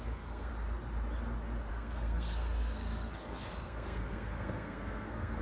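Barn swallows twittering: a short run of high chirps at the start, a louder burst of quick falling chirps about two and a half to three and a half seconds in, and another run of chirps at the end, over a steady low rumble.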